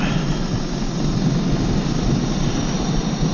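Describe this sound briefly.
Suzuki DR650 single-cylinder dual-sport motorcycle pulling away and riding.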